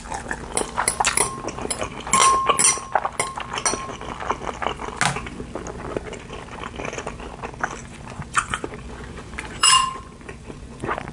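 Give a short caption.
Close-miked eating of spicy instant noodles: slurping, wet chewing and mouth clicks, with a metal fork scraping and clinking against a glass bowl.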